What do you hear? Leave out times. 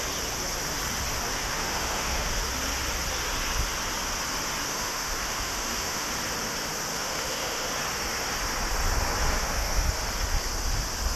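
Airbus A321neo's twin turbofan engines at takeoff thrust, a steady rushing noise as the jet rolls, lifts off and climbs away.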